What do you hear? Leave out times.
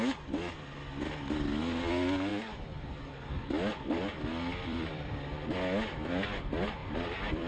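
Dirt bike engine being ridden, revving up and dropping back again and again as the throttle opens and closes, heard close from the rider's helmet.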